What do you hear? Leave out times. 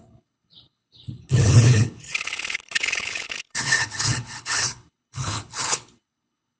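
Hand saw cutting through a wooden broomstick in several bursts of back-and-forth strokes.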